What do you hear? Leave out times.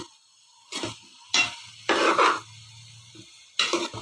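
Steel ladle stirring and scraping cauliflower and chicken in masala around a metal pot while it is fried, in about a dozen separate strokes.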